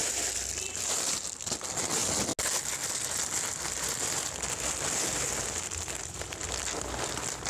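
Clear plastic wrapping around a bundle of packed shirts crinkling and rustling steadily as it is picked up and handled.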